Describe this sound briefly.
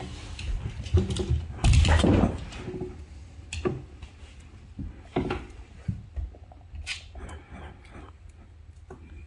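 Miniature schnauzer playing with a toy on a laminate floor: irregular clicks, knocks and scuffs of claws and toy.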